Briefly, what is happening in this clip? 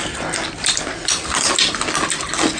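Close-up eating sounds: chewing and wet mouth clicks, with fingers mixing rice on metal plates, a dense string of short sharp clicks.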